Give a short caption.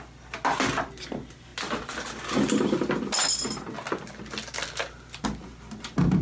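Plastic makeup containers and small items being moved about on a shelf and in a cabinet while searching: a scattered run of knocks, clicks and dull thuds.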